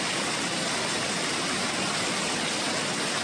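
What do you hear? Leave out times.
Steady, loud rushing of running water, an even roar that does not change.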